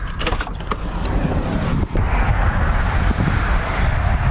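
Loud, uneven rushing noise with a deep rumble, growing stronger about one and a half seconds in: wind on the microphone mixed with traffic from the interstate.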